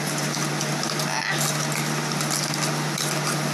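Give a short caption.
Scattered small plastic clicks and handling noise as a diecast car is fitted into its clear plastic display case, over a steady low hum.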